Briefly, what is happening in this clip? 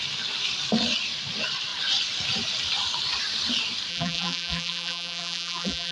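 Diced chicken frying in hot oil in a pan, with a steady sizzling hiss. A spatula stirring the pieces adds a few light knocks and scrapes.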